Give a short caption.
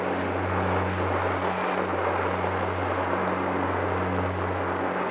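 Bixler 3 RC plane in flight, heard through its onboard camera: a steady rush of wind and propeller noise from its Turnigy Aerodrive SK3 1500kv brushless outrunner motor.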